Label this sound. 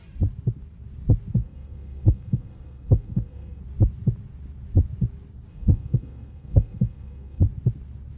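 thumping beat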